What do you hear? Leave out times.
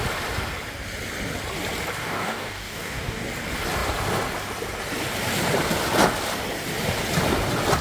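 Small waves breaking and washing up a sandy beach.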